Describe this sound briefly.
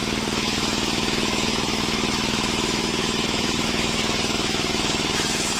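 Large table-mounted circular saw running steadily and ripping waru (sea hibiscus) timber, a constant hum under the hiss of the blade cutting.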